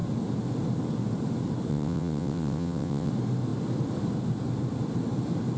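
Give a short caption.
Steady cabin drone of a Boeing 757-200 in flight on descent: engine and airflow noise heard from inside the cabin at a window seat, with a faint steady whine.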